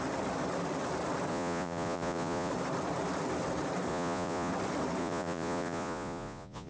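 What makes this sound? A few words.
stream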